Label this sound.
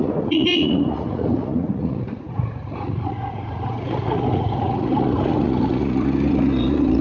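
vehicle horn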